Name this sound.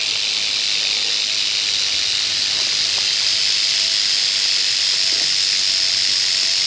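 rattlesnake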